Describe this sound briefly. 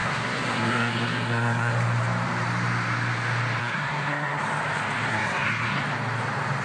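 Wood chipper running steadily: a constant engine hum under a hissing grind.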